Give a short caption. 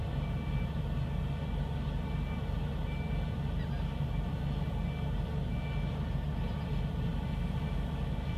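Heavy diesel machinery running steadily.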